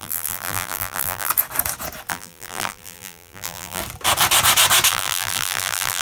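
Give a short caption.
Hand trimming of cured, foamed-out Gorilla Glue on an EPP foam wing with a blade and fine saw: rubbing, scraping strokes.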